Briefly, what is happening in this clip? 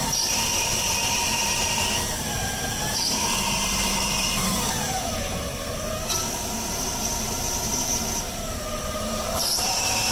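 Small CNC lathe with Teknic ClearPath axis motors machining a brass part.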